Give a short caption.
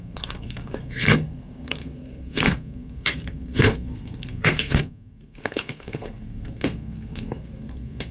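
Hands squeezing, stretching and pressing a large lump of thick, glossy slime: irregular sharp, sticky pops and crackles, some coming in quick clusters, with short pauses between handfuls.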